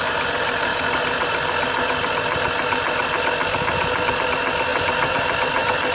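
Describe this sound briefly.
Starter motor cranking a Renault Clio four-cylinder petrol engine with its cylinder head removed, so the pistons turn over with no compression.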